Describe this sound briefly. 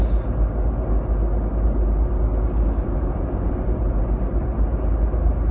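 Car driving: a steady low rumble of engine and tyre road noise.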